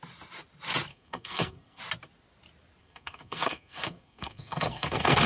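Fiskars border punch pressed down again and again through thick black cardstock, making irregular sharp clicks and snaps that come closer together and louder in the last two seconds. The card is a bit too thick for the punch.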